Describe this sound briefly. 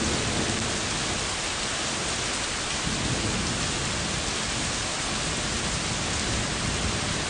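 Steady rain falling.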